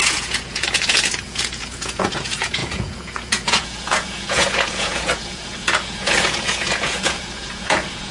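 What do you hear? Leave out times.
Kitchen handling sounds: the peeled lid and plastic sachets of an instant noodle cup rustling, with irregular clicks and knocks of a pot and utensils on a gas stove.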